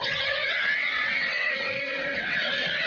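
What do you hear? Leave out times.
A wild hog squealing loudly and continuously.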